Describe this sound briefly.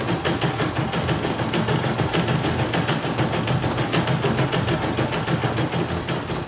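CNY E900 computerized embroidery machine stitching a design: a steady, rapid needle clatter as the embroidery arm moves the hoop under the needle.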